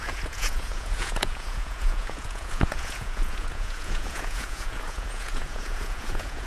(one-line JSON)
{"title": "Trehörningsjö, vandring - Walking perspective", "date": "2010-07-18 19:22:00", "description": "Walking perspective on the small path following Husån rapids in a dense vegetation. Recording made on World Listening Day, 18th july 2010.", "latitude": "63.69", "longitude": "18.85", "altitude": "174", "timezone": "Europe/Berlin"}